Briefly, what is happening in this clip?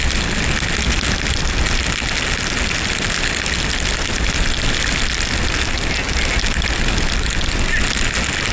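Snowboard riding through deep fresh powder: a steady soft hiss of snow, with light crackles and a low rumble underneath.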